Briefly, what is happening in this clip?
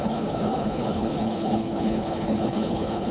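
H180 oxyhydrogen gas generator running with its torch lit: a steady hum with a faint higher whine over an even hiss.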